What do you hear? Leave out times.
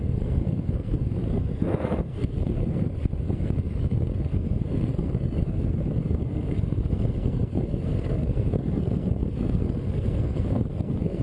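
Wind buffeting a helmet-mounted GoPro HD Hero's microphone as a skier runs downhill at speed.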